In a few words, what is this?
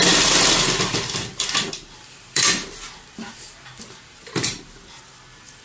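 sewing machine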